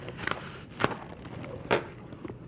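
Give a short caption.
Crisp crunching of a Granny Smith apple being bitten and chewed.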